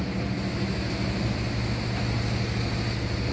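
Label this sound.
ship machinery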